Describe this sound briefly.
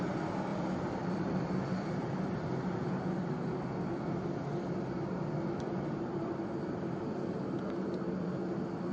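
Steady drone of aircraft noise on an airport apron: a constant, even hum with a held low tone and no changes.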